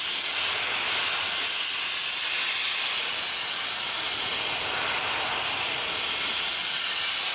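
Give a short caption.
Airbrush hissing as it sprays paint in short passes, the hiss swelling and fading several times.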